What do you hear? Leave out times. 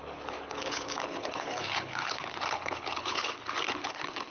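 A cardboard toy mystery box and its plastic wrapping being torn open and crinkled by hand.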